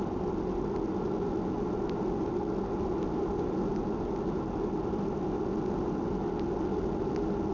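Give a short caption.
Steady cabin rumble of a Boeing 737-300 taxiing after landing, heard from inside the cabin: its CFM56 engines at low taxi thrust, an even, unchanging noise.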